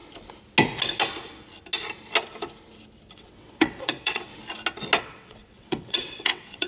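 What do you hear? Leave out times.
Hand ratchet clicking in short clusters with pauses between them, as a tight lower ball joint nut is worked off its thread a little at a time.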